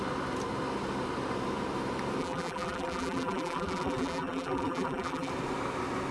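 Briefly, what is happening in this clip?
Steady engine hum and road noise inside a moving Citroën car, with a few faint ticks.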